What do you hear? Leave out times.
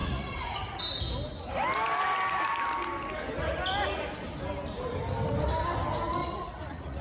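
A basketball bouncing on a hardwood gym floor during a game, with players and spectators calling out in the echoing hall.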